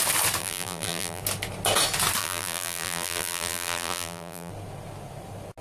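Water heating to a boil in a stainless steel pot on an induction hob: a dense, rapid crackling of bubbles that drops away suddenly about four seconds in, with one sharp knock about two seconds in.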